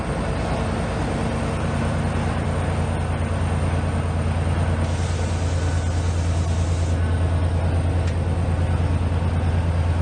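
Diesel locomotive of an Israel Railways train rolling slowly past, its engine running with a steady low drone. A hiss lasts about two seconds midway.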